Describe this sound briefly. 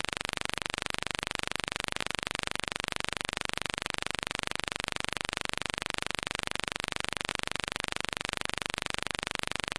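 Steady, unchanging hiss, strongest in the upper-middle range, with no other sound on top of it.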